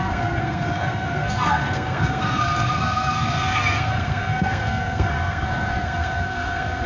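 A Chichibu Railway electric train running in toward a station platform with a low rumble. A steady high ringing tone runs throughout, and a short pitched sound rising in pitch comes about two and a half to three and a half seconds in.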